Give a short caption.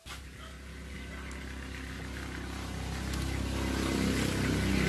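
A few clicks of hand tools on the workbench.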